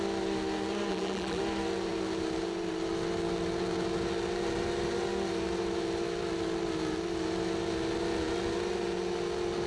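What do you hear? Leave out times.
FPV racing quadcopter's electric motors and propellers whining steadily, heard close up from the onboard camera.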